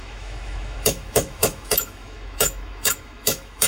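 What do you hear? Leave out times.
Hammer taps on a punch driving the small metal spring bar out of a Ford flip-key fob held in a clamp.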